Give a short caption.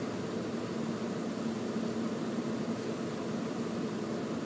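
Cabin noise of a Beechcraft King Air F90 on approach: its twin turboprop engines and propellers make a steady drone with a low hum, heard from inside the cabin.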